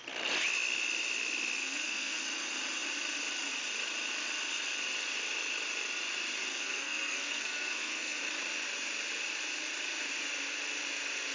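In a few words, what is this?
drill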